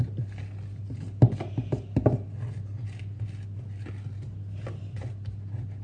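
Wooden spoon knocking and scraping irregularly against a mixing bowl as thick cake batter is beaten, working the last of the flour in. A steady low hum runs underneath.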